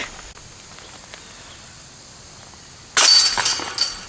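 A disc striking the chains of a DISCatcher disc golf basket about three seconds in: a sudden loud metallic rattle with a high ringing that fades away.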